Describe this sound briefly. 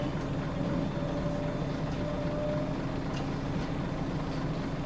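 A Scania DSC9 six-cylinder diesel in a Scania L94UB bus running at low revs, heard from inside the saloon.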